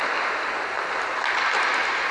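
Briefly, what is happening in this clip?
Inline hockey play: a steady rolling hiss of skate wheels on the rink floor, broken by scattered sharp clacks of sticks striking the puck.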